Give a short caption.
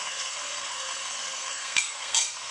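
Chicken pieces frying in hot oil in a pot, a steady sizzle.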